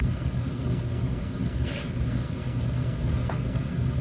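Olympus BHTU microscope stand and electrical base handled on a workbench: a sharp click just after the start, a brief scrape about two seconds in, and a lighter click near three and a half seconds, over a steady low hum.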